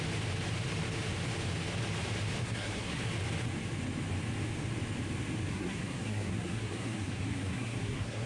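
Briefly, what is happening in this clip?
Heavy farm machinery running at harvest: a steady, loud low engine drone.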